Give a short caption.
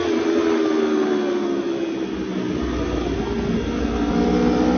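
Aprilia RSV4 RR's V4 engine running under way.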